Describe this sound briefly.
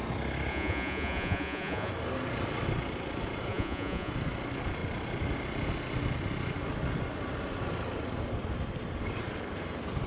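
Hero XPulse 200 4V's single-cylinder engine running while the bike is ridden, its note rising and falling a few times with the throttle. Heavy wind buffets the microphone.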